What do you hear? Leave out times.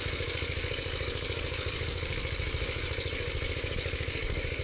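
A small engine running steadily.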